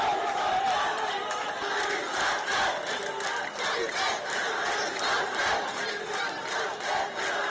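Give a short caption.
Loud crowd of protesters, many voices shouting at once.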